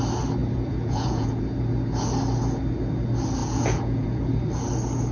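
Soft, close breathing: a short puff about once a second over a steady low hum, with one small click about three and a half seconds in.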